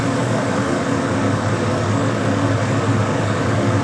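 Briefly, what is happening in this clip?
Laser cutting machine running with a steady hum and hiss, its head travelling over an acrylic number plate.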